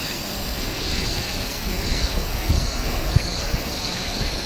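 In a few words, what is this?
insects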